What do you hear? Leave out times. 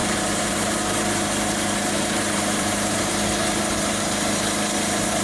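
Engine-driven portable band sawmill running steadily, sawing a black acacia log into live-edge slabs.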